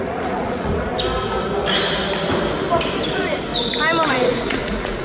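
Table tennis balls clicking sharply off bats and tables in a reverberant sports hall, with voices in the background.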